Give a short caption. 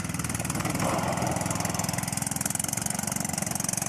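Small engines of six- and eight-wheeled amphibious ATVs running and revving as they drive.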